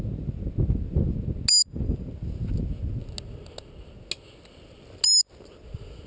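Two short, high beeps, each holding two steady pitches, about three and a half seconds apart; they are the loudest sounds, with a few faint clicks between them. Around them is a low rumble of wind on the microphone and rustling in dry grass, which dies down after the start and picks up again near the end.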